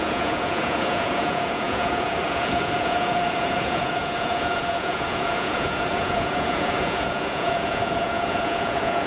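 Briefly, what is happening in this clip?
An ICE 3M high-speed train rolling slowly past a station platform, with rail noise and a steady high-pitched whine held throughout.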